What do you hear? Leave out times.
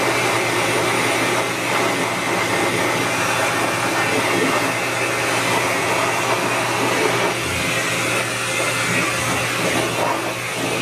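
High-velocity pet dryer blowing air steadily through its hose onto a wet poodle's coat, with a steady low hum under the air noise.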